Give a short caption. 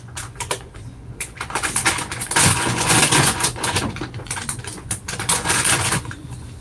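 Someone rummaging through things on a storage shelf, making a rapid crackly rustling with many small clicks as packaging is handled. The sound comes in two spells.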